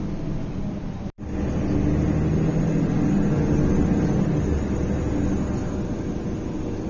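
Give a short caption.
Inside a moving city bus: steady engine drone and road noise.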